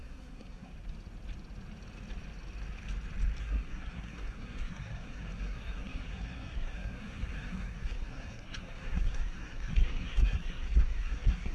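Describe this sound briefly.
Alpine coaster sled running down its steel rails: a continuous rattling rumble from the wheels on the track, with wind buffeting the microphone.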